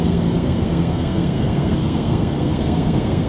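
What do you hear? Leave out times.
Boeing 767-300 jet engines and airflow heard inside the cabin while climbing after takeoff: a loud, steady rushing noise with a faint low hum.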